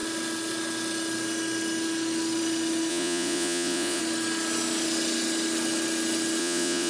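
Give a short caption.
Pump and electric motor of a diesel fuel filter cart running steadily, a constant hum at one pitch as it pushes fuel through the filters.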